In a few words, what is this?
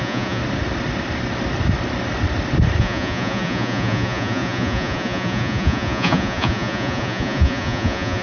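pen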